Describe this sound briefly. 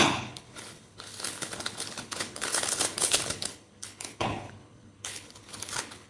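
Plastic-foil instant-noodle seasoning sachets snipped open with scissors and shaken out over a glass bowl.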